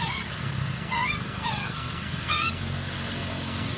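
Baby macaque crying: about six short, high, wavering squeals in quick bunches over the first three seconds. A low steady hum runs underneath.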